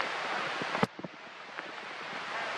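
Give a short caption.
Rain pattering on leaves and ground, an even hiss with scattered louder drop ticks.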